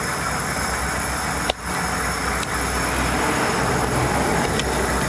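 Treadle-driven pole/flywheel lathe running, its VW Beetle flywheel spinning on a bicycle freewheel hub, giving a steady, loud rumbling whir. A single sharp click about two seconds in, with a couple of fainter ticks later.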